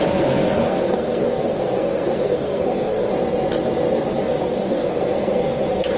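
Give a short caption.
Open flame burning steadily under an empty wok.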